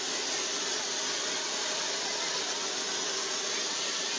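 Military aircraft's engine running steadily: a loud, even rush of noise with a constant whine underneath.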